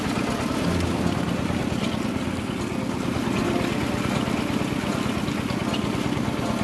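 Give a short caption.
Homemade rice milling machine running steadily with a low drone while it mills rice.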